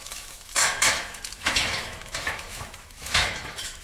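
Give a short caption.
Steel hog trap door and wire panels clanking and rattling as the door is lifted and handled, with repeated metal knocks and rustling in dry leaves.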